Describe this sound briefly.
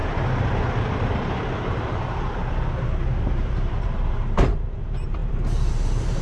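Semi truck's diesel engine idling steadily.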